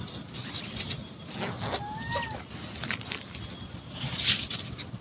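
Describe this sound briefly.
Monkeys' faint calls.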